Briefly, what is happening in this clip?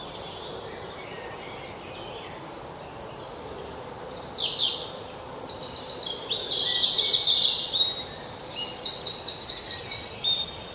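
Birds chirping and singing quick high trills, over and over in bouts that come and go, above a faint steady outdoor hiss.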